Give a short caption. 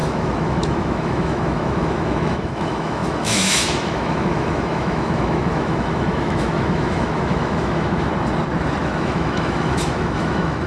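Idling BNSF diesel freight locomotives: a steady low diesel rumble.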